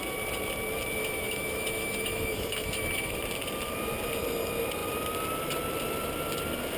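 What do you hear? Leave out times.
EZGO RXV golf cart driving along a paved path, heard close from the cart's body: a steady rumble of tyre and wind noise with a thin whine that drifts up and down in pitch as the speed changes.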